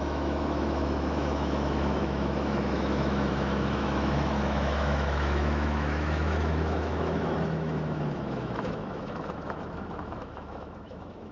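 A motor vehicle running with a steady low rumble that fades away over the last few seconds.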